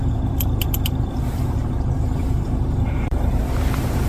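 Steady low drone of a fishing boat's motor running at idle, with a few faint light clicks just under a second in.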